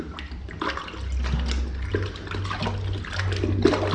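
Water sloshing and splashing in a toilet bowl as a rubber-gloved hand works down in the drain outlet of the just-unblocked toilet, in irregular short splashes over a low steady hum.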